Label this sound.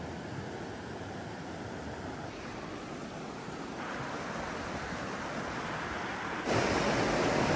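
stream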